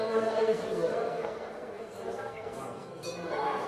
former Liben Synagoge
quite interieur of the synagoge and transfer to the nearby pub
Favourite sounds of Prague project
May 2011